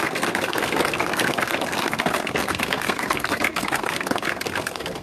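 A small group applauding, with many overlapping hand claps that thin out and stop near the end.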